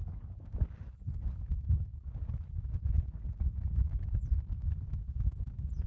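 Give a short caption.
Wind buffeting an outdoor camera microphone: a gusting, uneven low rumble with frequent small crackles.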